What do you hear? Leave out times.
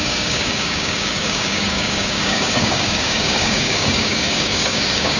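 Steady hiss and low hum of woodworking machinery running.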